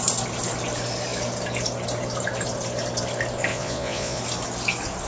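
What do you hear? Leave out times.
Aquarium water trickling and dripping steadily.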